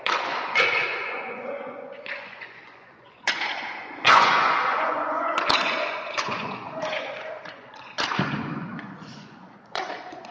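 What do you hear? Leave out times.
Ice hockey goalie drill: a dozen or so sharp cracks and thuds of sticks striking pucks and pucks hitting pads, boards or net, with skates scraping on the ice, echoing around the rink.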